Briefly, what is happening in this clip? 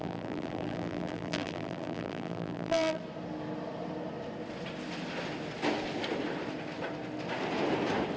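Diesel engines of a hydraulic mining excavator and haul truck running with a steady drone.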